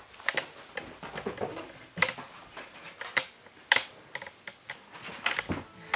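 Irregular light taps, knocks and scrapes of a baby monkey's hands and feet clambering on the edge of a cardboard box.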